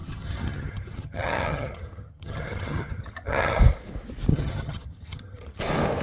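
A man breathing hard and out of breath from heavy exertion, in short rasping breaths about a second apart, with a dull thump about three and a half seconds in.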